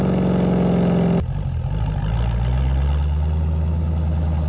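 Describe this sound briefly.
Exhaust of a Dodge Challenger Scat Pack's 392 (6.4-litre) HEMI V8 with its resonators cut out, heard at the tailpipe while driving. It runs low and steady.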